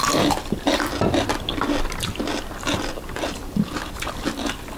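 Crisp bites and chewing of fresh raw cucumber: a run of sharp crunches in the first two seconds, the loudest about a second in, then quieter chewing.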